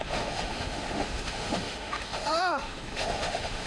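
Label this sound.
splashing water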